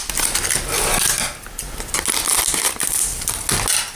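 Scissors cutting open a metallised anti-static bag: a run of quick, irregular snips and crisp crinkles of the plastic.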